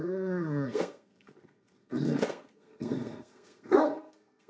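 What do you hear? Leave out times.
Great Dane vocalizing to beg for a treat.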